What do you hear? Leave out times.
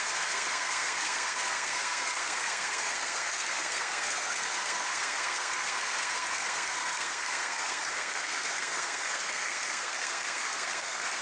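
Loud, sustained applause from a large audience filling a concert hall.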